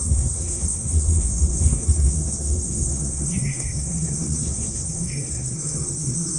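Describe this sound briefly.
Summer insect chorus, a steady high-pitched drone, over a low rumble.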